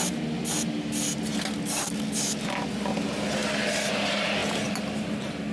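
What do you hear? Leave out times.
Aerosol can of Rust-Oleum self-etching primer spraying in many short hissing bursts.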